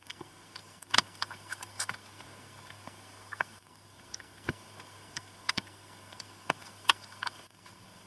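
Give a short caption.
Plastic LEGO bricks clicking and tapping as they are handled and pressed onto each other and onto a baseplate: faint scattered clicks.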